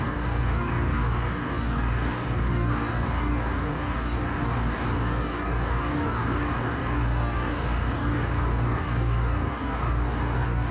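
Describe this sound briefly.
Automatic car wash heard from inside the car's cabin.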